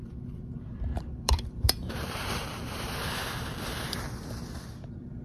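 Clothes iron pressing cotton binding fabric: a few light clicks, then an even hiss lasting about three seconds.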